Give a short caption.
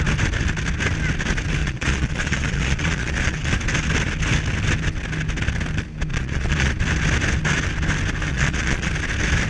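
Rigid inflatable boat under way on the fjord: its engine runs steadily while water rushes along the hull and wind buffets the microphone.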